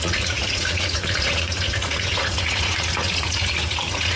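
Chicken pieces frying in hot oil in a wok: a steady sizzle with scattered small crackles and pops.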